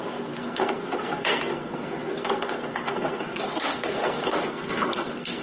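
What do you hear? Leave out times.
Irregular clicks, taps and clatter of hand tools and plastic wiring connectors being worked loose on an engine's top end while a valve cover is being removed.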